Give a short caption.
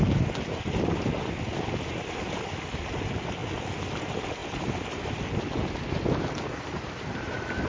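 Wind buffeting the microphone aboard a small sailboat under sail, with water washing along the hull.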